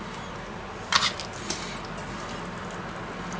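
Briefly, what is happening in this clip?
A few soft, wet squishes and light knocks as thick meat ragù is ladled onto tagliatelle on a ceramic plate.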